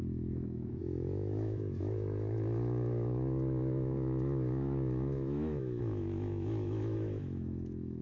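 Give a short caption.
SSR 125 pit bike's single-cylinder four-stroke engine running under way on a dirt track. Its pitch rises and falls over and over as the throttle opens and closes. Light clattering comes from the bike over the rough ground.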